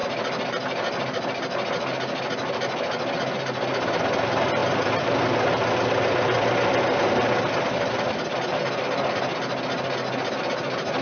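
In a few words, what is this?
car engine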